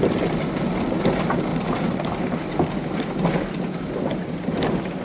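Car rolling slowly over a rough gravel road, heard from inside the cabin: steady tyre and road rumble with scattered small clicks and rattles from loose stones.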